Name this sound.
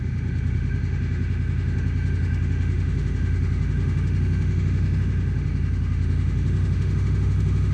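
vehicle engine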